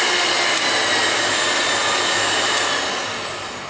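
Electric hand mixer whipping a thick cream-and-mango kulfi mixture in a steel pot: a steady motor whine with two faint ticks. About three seconds in it is switched off and winds down.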